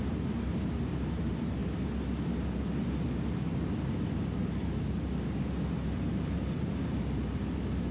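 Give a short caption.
Steady low drone of a ferry's engines under way, mixed with the rush of water churned up in its wake.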